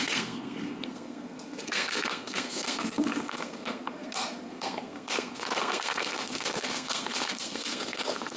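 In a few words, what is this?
paper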